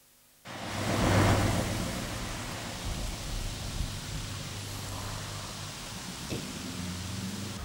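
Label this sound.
vehicle engine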